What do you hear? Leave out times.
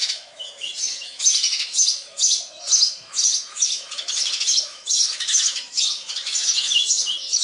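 House sparrows chirping: a dense run of quick, high chirps, loud and near-continuous.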